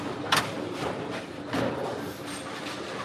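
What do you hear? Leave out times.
Bowling alley sounds: the steady rumble of balls rolling down the lanes, broken by loud crashes and knocks of pins and balls.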